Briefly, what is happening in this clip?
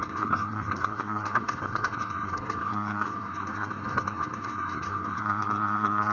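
Aprilia AF1 two-stroke motorcycle engine under way.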